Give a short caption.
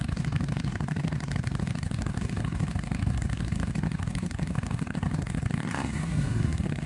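Harley-Davidson Street 750 V-twin idling through an aftermarket SS Moto slip-on exhaust, with several short throttle blips that rise in pitch and fall back to idle.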